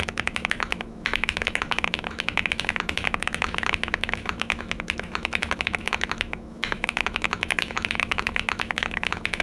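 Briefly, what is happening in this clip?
Fast, continuous typing on an OwLabs Mr. Suit custom mechanical keyboard with lubed, TX-filmed JWK Moss switches in a POM plate, GMK Botanical keycaps and a foam- and tape-modded case: a dense run of key clacks with a few brief pauses.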